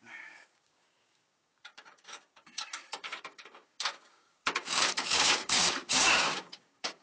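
Ratchet clicking quickly on a bumper bolt, then an air-powered ratchet running in loud bursts: one of about two seconds, then two short ones near the end.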